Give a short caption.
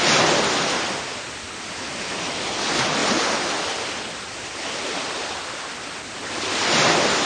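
Ocean surf.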